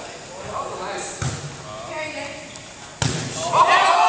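Two sharp volleyball smacks about two seconds apart, the second louder, echoing around a large gymnasium, with players' voices in the background.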